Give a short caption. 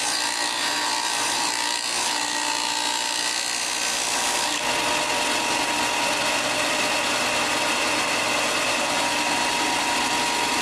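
Bauer 4-inch by 36-inch belt and 6-inch disc sander running, its 6-inch disc grinding the jagged peak off a piece of wood: a steady motor hum under the rasp of wood on abrasive.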